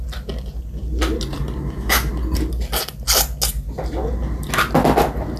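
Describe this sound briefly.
A fork clinking and scraping against a stainless steel bowl while shrimp is picked apart and eaten, with sharp clinks scattered through and some chewing.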